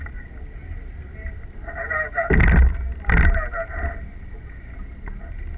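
Two heavy knocks close together about two and a half seconds in, less than a second apart, over faint muffled shouting from the crews on the water.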